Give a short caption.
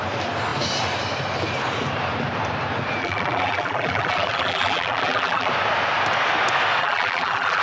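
Stadium crowd noise, a steady din of many voices. Whistle blasts cut through it.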